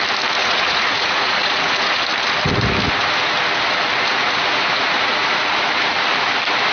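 Heavy rain falling steadily, beating on a pop-up canopy and pouring off its edge in streams. A brief low thump comes about two and a half seconds in.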